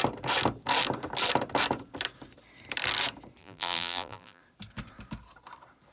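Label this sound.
ratchet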